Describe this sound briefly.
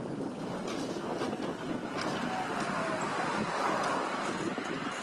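Translohr rubber-tyred guided tram rolling in close alongside: a steady rumble and hiss of its tyres and running gear.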